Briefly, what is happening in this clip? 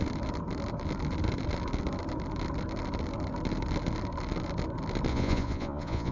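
Bicycle ride along a trail, heard from a camera riding on the bike: steady rumbling noise with frequent small knocks and rattles from the bike jolting over the surface.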